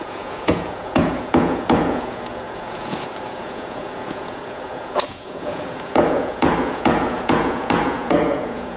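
Upholstery tack hammer driving decorative tacks through braided trim into an oak chair frame: four quick taps about half a second in, a single strike midway, then a steady run of taps, a little over two a second, near the end.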